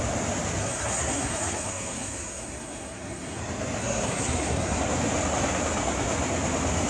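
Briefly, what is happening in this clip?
Freight train of autorack cars rolling past, steel wheels running on the rails.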